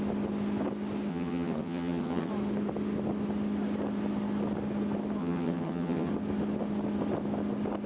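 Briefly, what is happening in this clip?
Tow boat's engine running steadily at towing speed, an unchanging low drone, with water rushing and wind buffeting the microphone.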